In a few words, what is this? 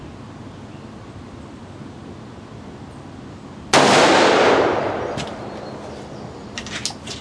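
rifle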